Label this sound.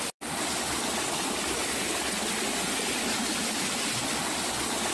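floodwater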